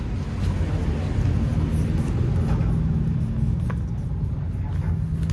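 Steady low engine-like rumble, as of a motor vehicle, with a few faint crinkles of paper being creased.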